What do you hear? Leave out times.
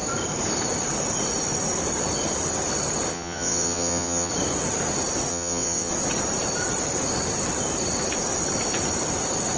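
Steady insect chorus.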